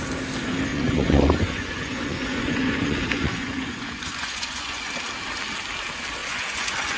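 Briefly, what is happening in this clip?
Wind rushing over the microphone of a camera riding on a moving bicycle, with tyre noise from the crushed-gravel trail.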